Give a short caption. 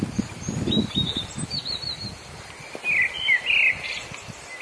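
Small birds chirping repeatedly.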